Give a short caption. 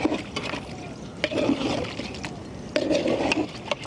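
A metal spoon stirring chicken pieces through a thick, wet yogurt masala in a large metal pot.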